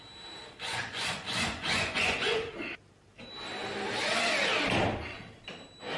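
Cordless drill driving drywall screws through a ceiling panel into the wooden joists. There are two runs of a couple of seconds each, the motor's pitch rising and falling in the second, then a short burst near the end.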